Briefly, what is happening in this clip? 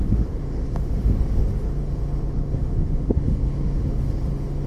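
Ariens Deluxe 30 two-stage snowblower running steadily under load while throwing a plume of snow.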